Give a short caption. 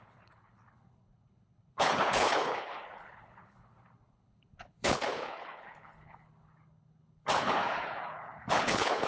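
FN 509 9mm semi-automatic pistol firing a string of ten single shots, each a sharp report with a long echoing tail.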